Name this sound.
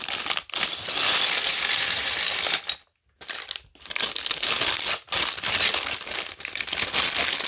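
plastic bag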